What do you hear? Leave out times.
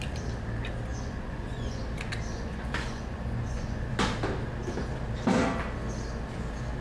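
Light clicks and taps of an egg being handled and cracked into a nonstick frying pan on a gas stove, picked up by a camera's built-in microphone over a steady low hum.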